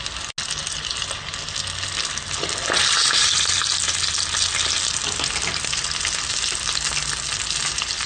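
Tempura-battered prawns deep-frying in hot oil in a pot: a steady crackling sizzle that flares up loud for about a second around three seconds in.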